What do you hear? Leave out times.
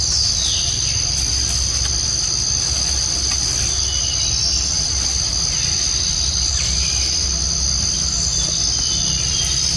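Insects droning steadily in two high-pitched bands, with scattered short chirps and a low rumble underneath.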